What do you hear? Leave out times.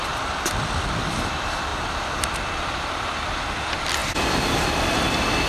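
Fire engines running at a brush-fire scene: a steady low engine rumble.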